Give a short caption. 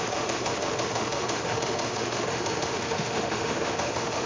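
Teletype Model 15 teleprinter printing continuously: a fast, steady clatter of typebars striking the paper, over a steady hum.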